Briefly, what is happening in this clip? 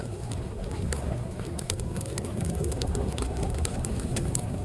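Crackling fire with sharp pops at irregular moments over the low rumble of snowstorm wind, steadily growing louder as it fades up.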